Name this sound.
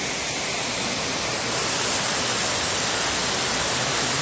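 waterfall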